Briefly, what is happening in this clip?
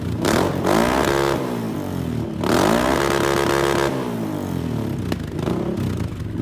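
Can-Am Outlander 800R's V-twin engine, stationary, revved repeatedly.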